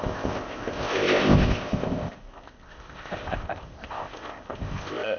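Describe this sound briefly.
Ocean surf breaking and washing around a fishing kayak as it is pushed out through the waves, with splashes and wind buffeting the microphone.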